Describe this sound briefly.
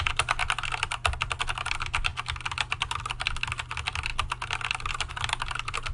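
Fast, continuous typing on an Archon AK87 hot-swap tenkeyless mechanical keyboard fitted with unlubricated Tealios V2 linear switches (65 g) and Leopold keycaps: a steady stream of keystroke clacks.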